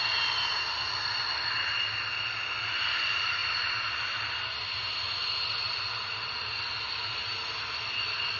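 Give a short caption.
F-16's jet engine running at low taxi power, a steady whine with two high tones over a rushing noise.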